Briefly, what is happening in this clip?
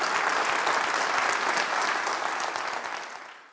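Audience applauding steadily.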